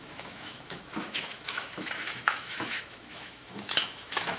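Construction paper rustling as hands fold its corners in to the centre crease and press the folds flat: a run of short, irregular papery scrapes and crackles.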